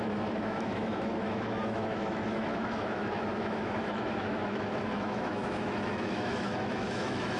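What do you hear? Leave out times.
Outboard engines of several tunnel-hull racing powerboats running at race speed together, a steady, dense engine drone with no let-up.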